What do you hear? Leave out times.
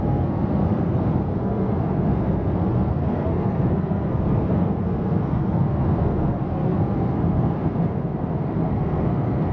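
Steady airliner cabin noise inside a Boeing 777 in flight: an even low rush of engines and airflow.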